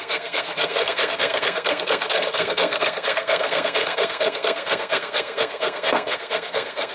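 Hard raw quince pieces rasped over a kitchen grater: rapid, even scraping strokes, about five a second. One sharper knock about five and a half seconds in.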